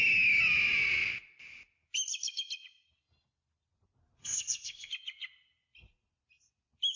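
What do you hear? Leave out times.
Yellow-headed caracara calling.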